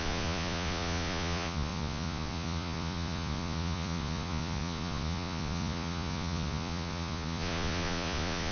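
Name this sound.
pink noise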